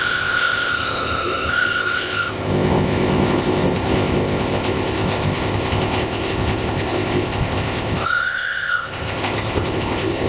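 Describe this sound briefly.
Cab of an Electroputere 060-DA (LDE2100) diesel-electric locomotive under way, its Sulzer 12LDA28 diesel engine and wheels on the rails making a steady running noise.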